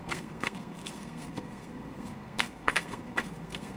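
A deck of large tarot cards being shuffled by hand, one packet moved over another. Irregular soft card slaps and snaps, with a quick cluster of sharper ones about two and a half to three and a half seconds in.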